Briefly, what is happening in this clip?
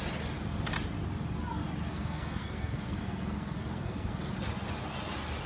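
Electric motors of RC racing cars whining high-pitched, rising and falling several times as the cars accelerate and brake through the corners, over a steady low background rumble.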